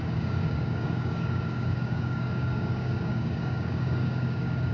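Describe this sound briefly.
Interior of a Gillig Advantage diesel bus in motion: the steady low drone of its Cummins ISL9 diesel engine mixed with road and tyre noise. A thin, steady high whine runs over it.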